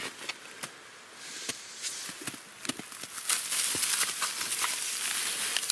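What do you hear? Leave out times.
Footsteps crunching through snow, an uneven series of short crunches.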